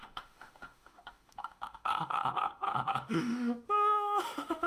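A person laughing hard in quick breathy bursts that grow louder about two seconds in, ending in a falling squeal and a brief high, held wheeze.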